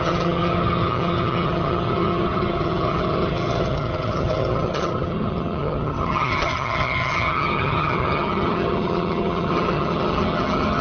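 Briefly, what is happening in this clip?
Turbocharged Skoda Octavia with a Supersprint exhaust and K&N air filter, heard from inside the cabin at track pace. The engine note climbs and drops back at each upshift, several times.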